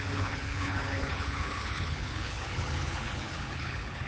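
Handheld electric power tool running under load while cutting wood, its motor whine wavering a little over a continuous rasping noise.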